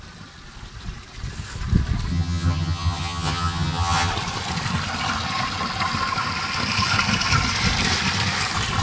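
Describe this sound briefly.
Water pouring from the spouts of a stone roadside fountain into its long trough.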